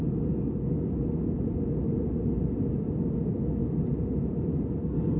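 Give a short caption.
Airbus A320 cabin noise in cruise or descent, heard from a window seat by the wing: a steady, even rumble of engine and airflow.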